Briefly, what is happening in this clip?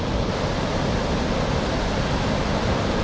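Ocean surf breaking on a sandy beach.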